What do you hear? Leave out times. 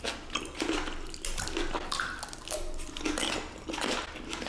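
Close-miked biting and chewing of fresh red grapes by two people: a steady, irregular run of small crisp pops as the skins break, with wet, juicy chewing in between.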